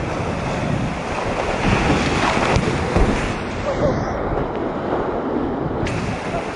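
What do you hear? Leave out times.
Fast-flowing river water rushing steadily, with wind buffeting the microphone.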